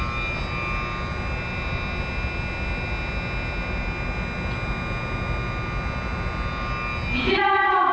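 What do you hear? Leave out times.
Steady mechanical hum of an underground subway station's machinery, a low rumble with several constant high whining tones that hold level throughout.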